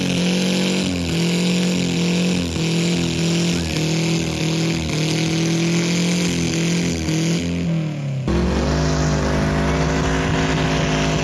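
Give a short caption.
Mini tractor-pull garden tractor's engine running hard under load as it drags a weight-transfer sled.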